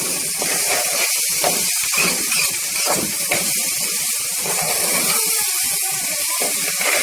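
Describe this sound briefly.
Rice and red lentils sizzling steadily in hot ghee and oil as they are stirred in the pot, being toasted in the fat.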